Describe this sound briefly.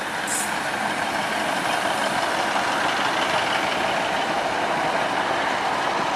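Diesel multiple unit train running through the station.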